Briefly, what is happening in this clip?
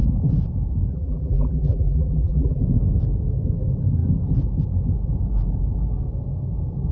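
Car interior noise while driving: a steady low rumble of road and engine noise heard from inside the cabin, with a few faint clicks.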